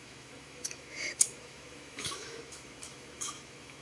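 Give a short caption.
Light taps and clicks of fingers pressing a painted leaf onto paper: a few scattered taps.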